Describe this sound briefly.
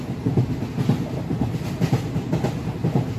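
Passenger train running on the rails: a steady rumble with irregular clattering of the wheels.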